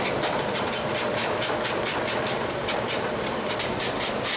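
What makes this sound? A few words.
scraping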